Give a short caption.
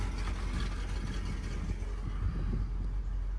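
1971 Chevrolet C50 dump truck's engine running.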